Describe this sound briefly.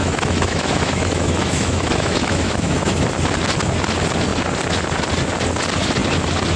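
Wind buffeting the microphone on a moving passenger ferry, over a steady low rumble from the ferry's engines and the water along its hull.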